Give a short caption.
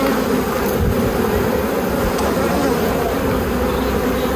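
Honeybees buzzing around an open top bar hive: the steady hum of many bees.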